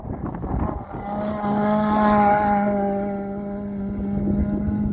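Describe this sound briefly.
Rally car flat out on a gravel stage.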